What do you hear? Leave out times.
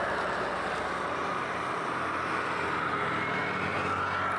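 Airbus A350-1000's Rolls-Royce Trent XWB turbofans running at taxi thrust: a steady jet rush.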